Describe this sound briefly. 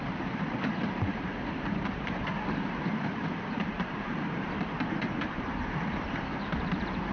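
A 10.25-inch gauge miniature train running along its track, heard from the riding car: a steady rumble of wheels on rail with irregular sharp clicks.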